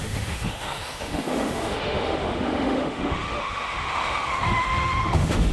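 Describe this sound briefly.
Skis scraping and hissing over packed snow while wind rumbles on the camera microphone.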